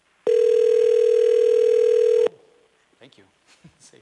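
Telephone ringback tone on an outgoing call: one loud, steady ring lasting about two seconds. The call is ringing and not yet answered.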